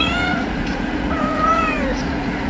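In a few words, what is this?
cat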